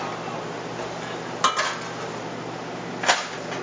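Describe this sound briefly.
Water at a boil in a large stainless steel stockpot, a steady hiss, broken by three sharp metal clinks against the pot.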